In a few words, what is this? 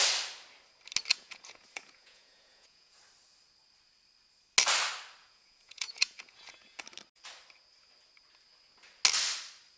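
air rifle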